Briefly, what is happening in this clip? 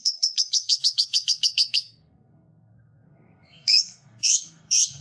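Lovebird calling.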